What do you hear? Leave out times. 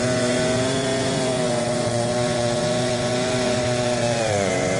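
Two-stroke chainsaw running at high revs while cutting through a fire-burnt log.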